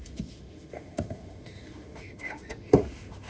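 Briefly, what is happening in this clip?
Knife blade shaving and scraping a green wooden axe handle.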